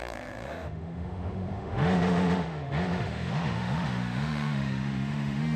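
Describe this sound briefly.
Sport ATV engines revving hard at full throttle while climbing a steep dirt hill.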